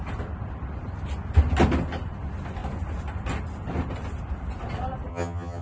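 Knocks and clatter of items being handled at an open van, the loudest pair about one and a half seconds in, over a steady low rumble.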